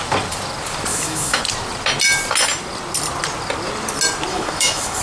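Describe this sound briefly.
Metal utensils and enamel dishes clinking and scraping as boiled meat is lifted out of a large aluminium stockpot into a dish: a series of short ringing clinks.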